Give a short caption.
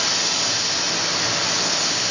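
Tormach 770 CNC mill cutting a Delrin rotor with an end mill, under a steady loud hiss from the nozzle blowing at the cutter.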